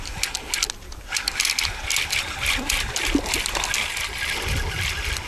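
Spinning rod cast and its reel cranked on the retrieve: a run of quick, irregular clicks and rattles in the first half, over low wind rumble on the microphone.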